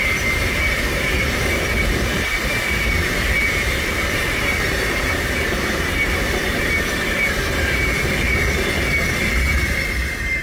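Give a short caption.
Freight train of covered hopper wagons passing close at speed.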